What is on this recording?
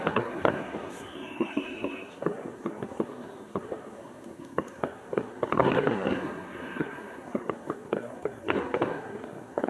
Soundscapes > Urban
Fireworks going off. Recorded with my phone.
rocket, explosion, firework, pop, bang, fireworks